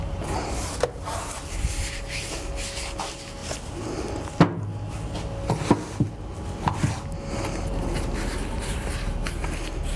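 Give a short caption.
Rubber fuel-pump parts, lubricated with Vaseline, being worked together by gloved hands: rubbing and many short clicks and knocks of small parts being handled and pressed into place, over a steady low hum.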